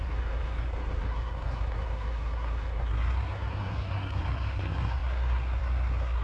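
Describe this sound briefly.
MTZ-82 tractor's four-cylinder diesel engine running steadily, a deep rumble whose note shifts now and then.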